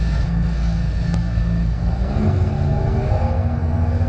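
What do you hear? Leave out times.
Jet ski engine running at speed on the water.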